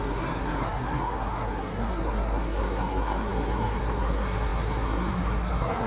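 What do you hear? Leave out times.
MAN TGX 18.470 truck's straight-six diesel running on the move with tyre noise.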